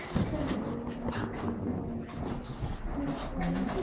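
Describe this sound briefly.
Indistinct murmur of children's and adults' voices in a crowded room, with shuffling and a few sharp knocks as children move into place.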